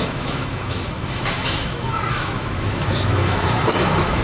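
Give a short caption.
Metal spoon and fork clinking and scraping on a ceramic plate of fried rice while eating: scattered sharp clinks and knocks.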